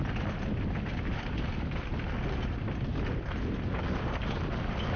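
Mountain bike descending a rough trail at speed: wind rushing over the microphone, with steady tyre rumble and frequent knocks and rattles from the bike over the ground.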